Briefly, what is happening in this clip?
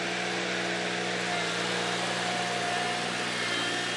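Ventrac 4520Z compact tractor engine running steadily at idle.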